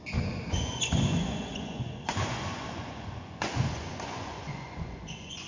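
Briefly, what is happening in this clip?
Doubles badminton rally: several sharp racket strikes and thuds of footsteps, with shoes squeaking on the court in short high squeals.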